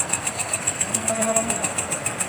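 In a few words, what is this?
insect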